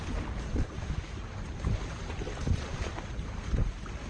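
Water rushing and splashing along a sea kayak's hull under paddle strokes, with wind buffeting the microphone. Three low thumps stand out as the bow slaps into the chop.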